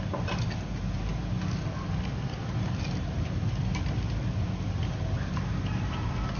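A spoon stirring a bowl of nước mắm (Vietnamese fish-sauce dipping sauce) with chopped chili and garlic, the spoon now and then clicking lightly against the bowl, over a steady low background hum.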